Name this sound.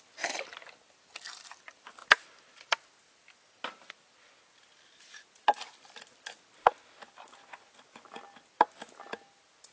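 knife chopping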